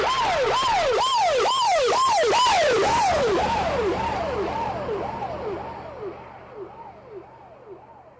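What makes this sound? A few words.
siren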